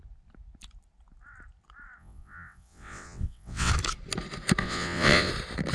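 A bird calls three times, short caws about half a second apart. Then comes a loud stretch of rough rushing noise with crackles for the last three seconds.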